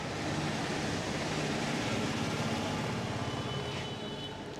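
Road traffic: a passing vehicle's noise swells to a peak about halfway through and then fades away.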